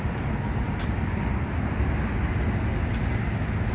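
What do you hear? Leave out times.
Steady low rumble of city background noise, the hum of traffic around a downtown canal walkway.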